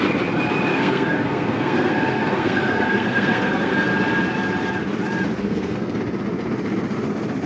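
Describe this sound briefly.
Archive recording of a British Railways Britannia class steam locomotive working a train: a loud, steady, dense running noise.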